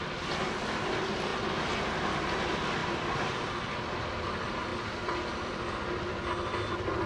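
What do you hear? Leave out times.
Scania hooklift truck's diesel engine running steadily as the hook arm lifts the tipping container higher, with a continuous rushing rattle of stone sliding out of the back onto the pile.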